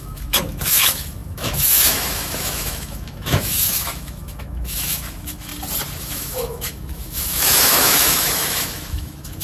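Broom sweeping dry leaves and debris across brick paving, a run of brushing strokes with one longer, louder stroke about seven seconds in.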